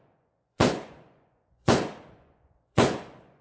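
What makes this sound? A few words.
rifle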